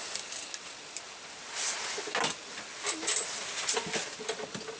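Light clicks and taps of small diecast model-car parts being handled and fitted, a few sharp ticks spread through an otherwise quiet stretch.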